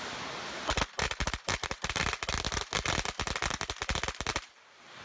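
A string of firecrackers going off in a rapid, irregular run of sharp bangs, starting about a second in and lasting about three and a half seconds before stopping abruptly.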